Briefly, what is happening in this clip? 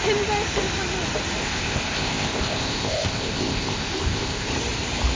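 A steady rushing hiss of outdoor background noise.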